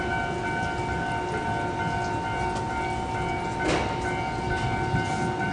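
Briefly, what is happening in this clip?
JR 211 series electric train standing at the platform, its onboard equipment giving a steady hum of several high tones.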